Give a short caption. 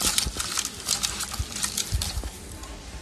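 A bare hand squishing and mixing a wet spice paste into fish in a steel plate: irregular wet squelches and smacks, with short clicks of fingers against the metal.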